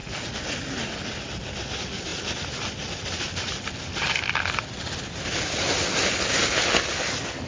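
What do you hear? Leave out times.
Thin plastic bag crinkling and rustling as dry cat kibble is shaken out of it into a bowl.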